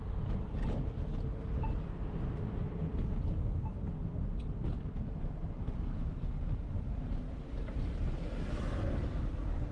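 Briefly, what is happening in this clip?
City street traffic and road noise heard from a moving bicycle.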